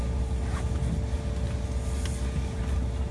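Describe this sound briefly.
Cabin noise inside a Bombardier CRJ-700 regional jet: a steady low rumble from its rear-mounted GE CF34 turbofans at ground idle.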